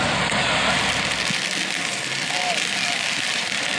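Outdoor clapping from players and spectators, a dense crackle of many hands with a few faint voices underneath and one sharper clap about half a second in.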